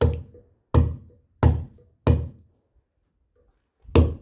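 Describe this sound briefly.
Round mallet striking a steel chisel, cutting letters into stone.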